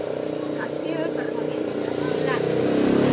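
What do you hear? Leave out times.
Passing motor vehicles.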